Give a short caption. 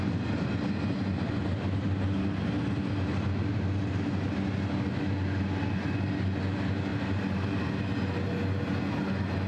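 Double-stack intermodal freight cars rolling past, a loud, steady rumble of steel wheels on rail with some clickety-clack.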